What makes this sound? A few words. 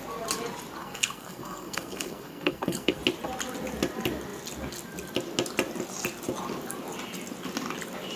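chewing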